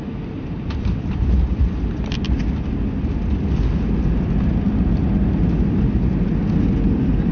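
Cabin noise of an Airbus A319 touching down and rolling out: a few sharp knocks about a second and two seconds in, then a loud low rumble builds and stays high as the ground spoilers are up and the jet rolls down the runway.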